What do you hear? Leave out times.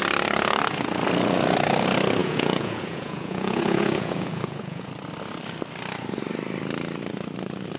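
Racing ride-on lawnmower engines running hard as the mowers race past, in several loud pass-bys that swell and fade.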